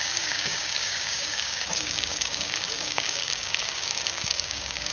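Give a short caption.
Curry leaves crackling in hot rice bran oil.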